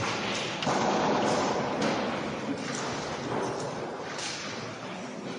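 A single heavy thump about half a second in, ringing on in the echo of a large stone church nave, over a low background of room noise.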